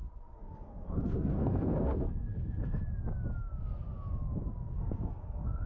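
Distant emergency-vehicle siren wailing. Its pitch holds high, slides slowly down, then jumps quickly back up, twice. Wind rumbles on the microphone throughout, with a stronger gust about a second in.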